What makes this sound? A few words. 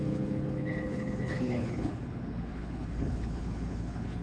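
electric train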